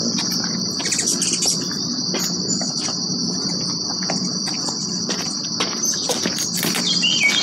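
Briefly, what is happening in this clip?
A steady, high-pitched chorus of insects, over a low steady hum from an air conditioner.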